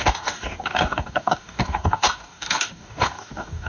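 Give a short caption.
Thin folded paper instruction leaflet from a Kinder Joy egg being unfolded and smoothed flat by hand.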